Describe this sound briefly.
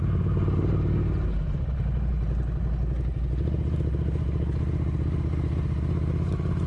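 Ducati Scrambler Desert Sled's air-cooled 803 cc L-twin engine running steadily while riding, dipping briefly a few times.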